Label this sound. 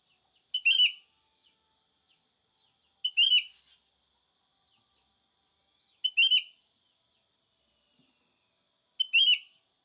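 bulbul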